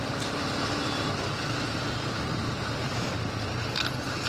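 Motorcycle engine running at a steady cruising speed while riding, its even hum mixed with a constant rush of wind and road noise.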